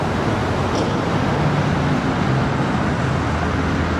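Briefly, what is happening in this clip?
Road traffic noise: a steady rumble of passing cars and engines.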